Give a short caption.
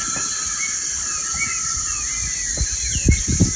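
Rainforest ambience: a steady high insect drone.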